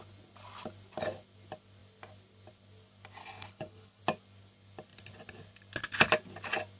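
Acrylic four-piece herb grinder being twisted and pulled apart by hand: plastic rasping, rubbing and clicking of its threads, teeth and sections, busier and louder in the second half. A steady low hum runs underneath.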